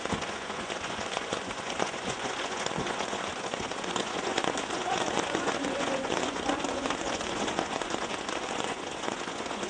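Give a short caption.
Steady rain falling, with a dense patter of drops.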